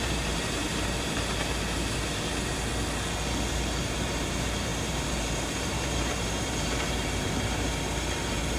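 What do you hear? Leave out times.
Steady mechanical hum with hiss, holding one level throughout, with a strong low rumble and a few faint steady tones.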